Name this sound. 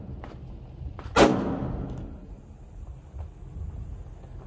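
gunshot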